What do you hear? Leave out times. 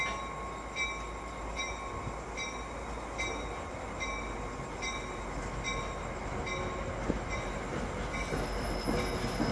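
NJ Transit train passing at speed.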